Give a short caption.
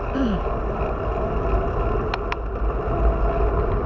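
Wind rushing over a bicycle-mounted camera's microphone together with tyre noise on asphalt during a fast road-bike descent, growing louder as speed builds.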